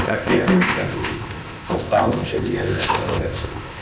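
Indistinct talk from people in a meeting room, with a few small knocks among it.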